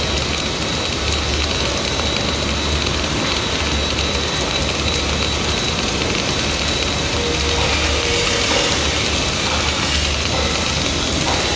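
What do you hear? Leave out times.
Flux-cored arc welding at about 24 volts and 200 amps: the arc burning continuously with a steady crackling hiss.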